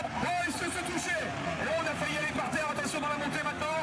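Motocross motorcycle engines revving up and down as riders race through a dirt corner, with a man's commentary over them.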